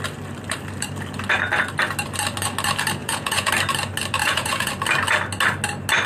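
A whisk beating a thick yogurt marinade in a steel bowl, its wires clinking against the metal in quick, rapid strokes that start about a second in. The marinade is being whisked until no lumps remain.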